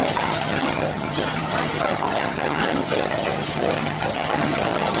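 Several dogs eating from stainless steel bowls, with many quick clinks and rattles of the metal bowls as they eat.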